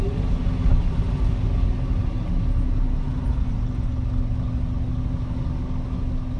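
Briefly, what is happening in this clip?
Diesel engine and road noise of a Nissan Diesel Space Runner RA city bus (PDG-RA273KAN), heard from inside the cabin while it drives between stops. It is a steady low engine drone with rumble that eases and picks up slightly now and then.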